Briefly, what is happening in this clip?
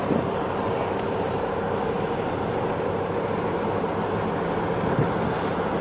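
Sprinter van driving slowly, heard from inside the cab: a steady engine and tyre noise.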